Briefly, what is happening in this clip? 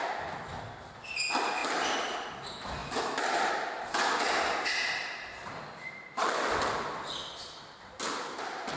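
Squash rally: the ball struck by rackets and hitting the court walls in a run of sharp, irregular thuds, with shoes squeaking on the wooden floor, all echoing in the enclosed court.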